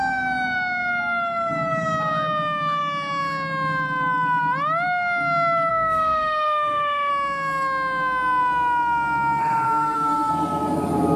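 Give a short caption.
Fire engine sirens on a convoy of responding fire trucks.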